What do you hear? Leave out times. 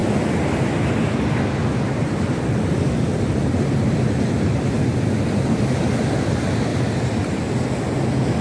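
Rough surf from a storm swell breaking and washing on a sandy beach, with wind buffeting the microphone: a steady, loud wash with no breaks.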